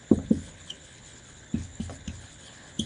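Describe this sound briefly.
Marker pen writing on a whiteboard: irregular short squeaks and taps as the letters are drawn, with brief pauses between words.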